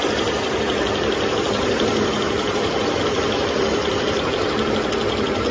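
Steady mechanical running of workshop machinery, most likely the lathe's motor and gear train, an even hum with a rattle.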